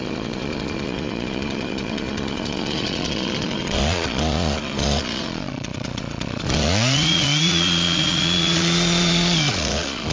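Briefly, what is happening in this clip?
Stihl two-stroke chainsaw idling, blipped a few times.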